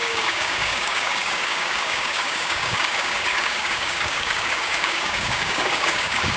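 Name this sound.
running water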